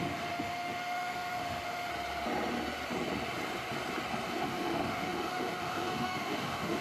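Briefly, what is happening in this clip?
Electric hand mixer running steadily, its beaters whipping egg yolks and icing sugar in a plastic bowl.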